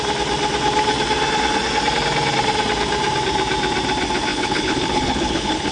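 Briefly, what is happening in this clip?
Drill press boring a deep hole down into a block of carved wood, its motor running with a steady whine.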